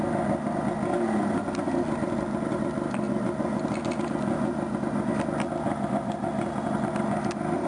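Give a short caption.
Suzuki GT380M's two-stroke triple running through a 3-into-1 Piper exhaust.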